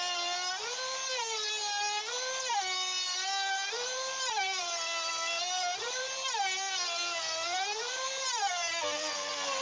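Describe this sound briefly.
Makita trim router running and cutting a finger-pull groove in a timber door, a high motor whine that dips in pitch again and again as the bit takes load and recovers in between.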